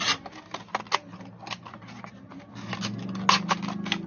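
Clear plastic packaging of a 2.5-inch SSD crackling and clicking as it is handled and opened. A low steady hum swells up twice beneath it.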